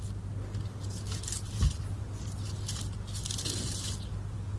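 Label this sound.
hop vines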